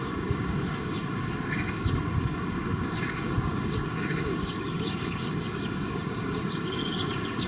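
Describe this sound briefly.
Outdoor ambience: a steady low rumble of distant traffic with faint, scattered small-bird chirps.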